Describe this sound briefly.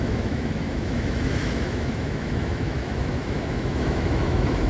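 Sea surf breaking over shoreline rocks.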